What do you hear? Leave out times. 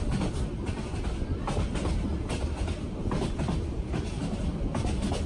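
Passenger train running along the line: a steady low rumble with many irregular clicks and knocks from the wheels over the rails, a rough ride on track that is in poor condition.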